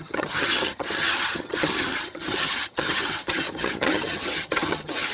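Cloth rag rubbing back and forth over a waxed, crackle-painted wooden board in repeated strokes, about two a second, wiping off the excess dark wax.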